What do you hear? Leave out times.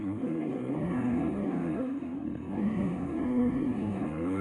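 Enduro dirt bike engine revving up and down again and again as it is ridden over a rocky trail, with stones clattering.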